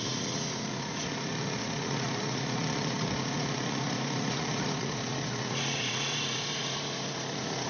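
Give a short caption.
MC2022 automatic wood-ball lathe running: a steady motor hum under the hiss of the cutter shaving a spinning wooden dowel into a ball.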